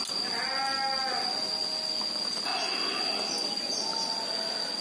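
Insects drone at one steady high pitch throughout. Over it come a single sharp click just after the start and a short bleat about a second in.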